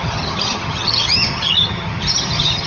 Mitchelton, Brisbane. Down by the Creekbed.
Late afternoon, bird calls, running creek water, cars in nearby street.